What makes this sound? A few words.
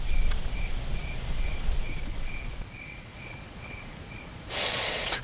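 cricket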